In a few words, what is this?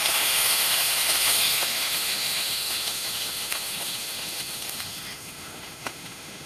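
frying fish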